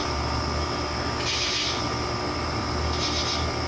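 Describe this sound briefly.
Insects calling.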